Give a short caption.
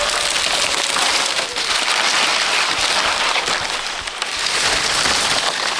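Palm fronds rustling and crackling as they are handled and tied onto a bamboo roof frame, over a steady hiss like rain.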